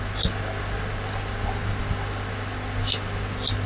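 Three short computer mouse clicks against near silence and a low steady hum: one about half a second in, two close together near the end.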